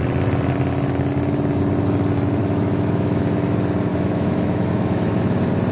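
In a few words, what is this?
truck engine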